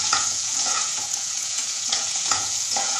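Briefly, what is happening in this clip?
Chopped drumstick (moringa) pods frying in hot oil with onion and garlic: a steady sizzle, with irregular scrapes and clinks of a slotted metal spatula stirring them against the pot.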